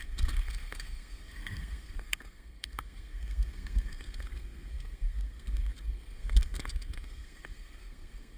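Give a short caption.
Skis sliding over wet snow, with wind rumbling on the microphone and scattered clicks throughout.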